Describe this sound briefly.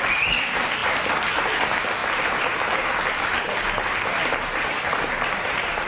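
Theatre audience applauding a curtain call. The applause is steady.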